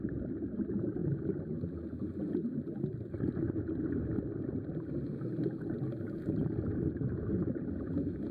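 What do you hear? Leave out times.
Steady, muffled underwater rumble picked up by a submerged camera, with a few brief dips in level.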